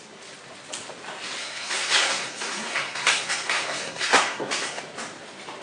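A paintbrush rubbing oil paint onto canvas: a run of short, rough strokes starting about a second in, loudest around two and four seconds in.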